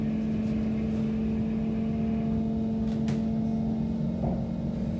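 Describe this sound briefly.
Inside a Kawasaki–Kinki Sharyo C151 MRT train carriage.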